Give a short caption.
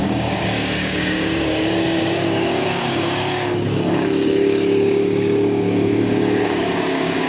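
Mud-racing pickup truck engine at high revs, the pitch climbing and falling with the throttle as the truck slides through the mud.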